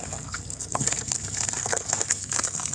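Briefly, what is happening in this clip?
Hands sloshing and swishing through muddy water in a plastic basin, with small irregular splashes and drips.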